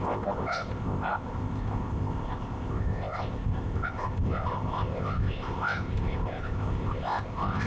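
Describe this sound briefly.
A flock of Canada geese calling close by: a continual scatter of short honks and calls from many birds.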